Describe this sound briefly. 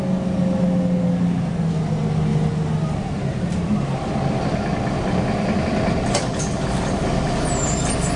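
Inside a 2001 Mercedes-Benz Citaro O530 city bus under way: its OM906hLA six-cylinder diesel engine and ZF 5HP502 automatic gearbox running.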